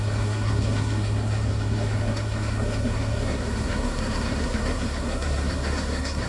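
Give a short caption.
Tractor engine running steadily under load, driving a Gehl Mix-All grinder-mixer, with the mixer's mechanical rattle over the engine hum.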